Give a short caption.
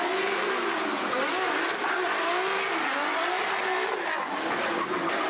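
Drift cars sliding with tyres squealing, their engines revving up and down over and over as the drivers work the throttle through the slides.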